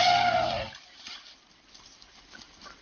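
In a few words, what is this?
elephant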